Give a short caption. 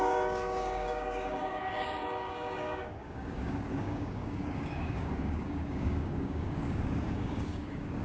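Horn on a lash-up of Union Pacific EMD SD70M diesel locomotives, sounding long blasts, the last dropping in pitch as the lead unit passes. There is a brief loud thump between blasts.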